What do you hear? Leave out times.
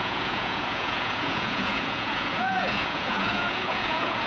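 Diesel engines of two ACE hydra cranes running under load as they lift a transformer, louder in stretches, with workers' voices calling out now and then.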